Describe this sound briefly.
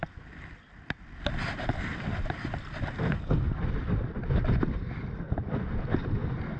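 Kayak paddle strokes dipping and splashing, with river current rushing and lapping against the hull.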